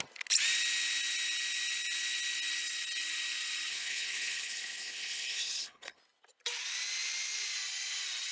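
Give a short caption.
Makita 36V cordless circular saw running in four steady stretches with short pauses between, making slightly bevelled cuts along the inner lines of hardwood floorboards so that the boards' meeting edges close neatly.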